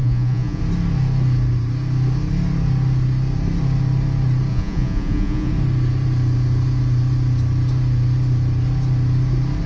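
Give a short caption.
Side-by-side UTV engine running under way, heard from inside the open cab.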